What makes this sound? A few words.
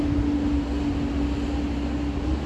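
loader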